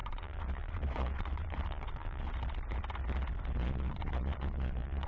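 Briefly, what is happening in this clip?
Heavy, steady wind buffeting on the action camera's microphone during a mountain bike ride down a rough dirt road. Under it, a constant irregular clatter of knocks and rattles comes from the bike and camera mount jolting over the ruts.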